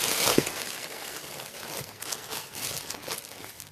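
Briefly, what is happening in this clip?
White tissue paper crinkling and rustling as hands unwrap a doll from its box.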